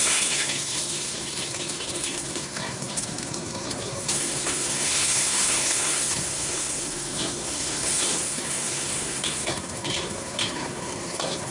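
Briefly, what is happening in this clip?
Food frying in a smoking-hot wok.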